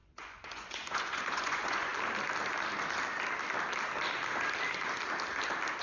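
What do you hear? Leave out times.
The last chord of a classical guitar fades out.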